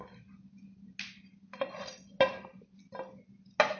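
Metal cooking pan clinking and scraping as the fried tempering is tipped and knocked out of it: several sharp ringing clinks and one brief scrape, spread a second or so apart.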